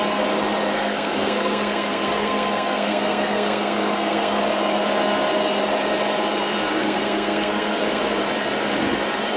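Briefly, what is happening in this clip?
Silvercrest SSWR A1 robot vacuum cleaner running on a hard tiled floor.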